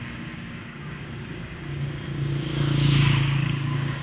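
Road traffic: a passing motor vehicle's engine hum that grows louder and peaks about three seconds in.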